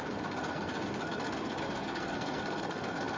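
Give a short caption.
A boat's engine running steadily and loudly.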